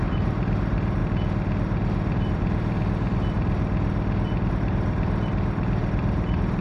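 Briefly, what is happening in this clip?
Optare Solo single-deck bus's diesel engine heard from inside the saloon, idling steadily while stationary.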